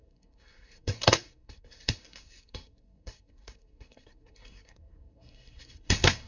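A football hitting a standing plastic water bottle on concrete and knocking it away: two sharp knocks about a second in, then a few lighter knocks over the next two seconds, and another pair of sharp knocks near the end.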